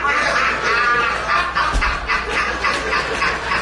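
A person laughing hard in a long, quick run of short voiced pulses.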